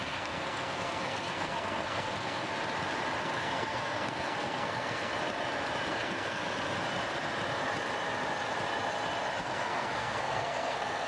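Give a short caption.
Model trains running on a model railway layout.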